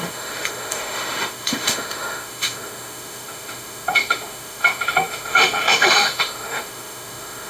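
Small metal hardware clinking and clicking as it is handled and fitted onto an aluminium extrusion frame: a few scattered clicks, then a cluster of short ringing metallic clinks from about three and a half to six and a half seconds in.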